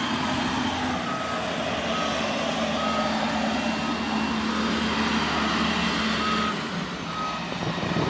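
Diesel engine of a yellow Mitsubishi earthmoving machine running, its pitch shifting a couple of times, while its reversing alarm beeps a little faster than once a second.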